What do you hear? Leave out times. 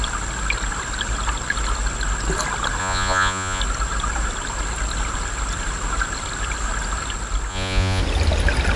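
Flowing stream water heard from a camera submerged in it: a steady rushing with a deep rumble underneath.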